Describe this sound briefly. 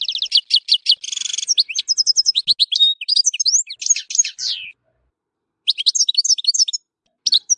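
European goldfinch singing.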